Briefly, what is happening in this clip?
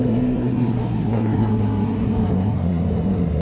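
Kawasaki motorcycle engine heard from the saddle while riding, its pitch climbing as it accelerates, dropping back at gear changes and easing off into bends, several times over, with wind rush underneath.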